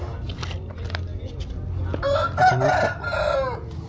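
A rooster crowing once, one long crow of about a second and a half that rises and then falls in pitch, about halfway in. A steady low hum runs underneath.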